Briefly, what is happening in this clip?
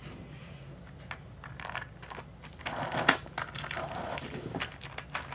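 Small plastic and metal Beyblade parts handled and set down on a wooden desktop: scattered clicks, taps and knocks, with plastic wrapping rustling.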